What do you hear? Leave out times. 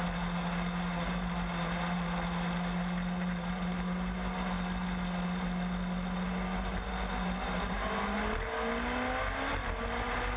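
Onboard sound of a Legends race car's motorcycle-derived four-cylinder engine running at steady high revs with wind and road noise.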